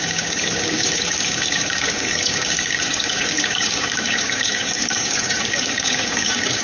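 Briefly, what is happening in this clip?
Aquarium filter and air line bubbling and trickling steadily in the tank.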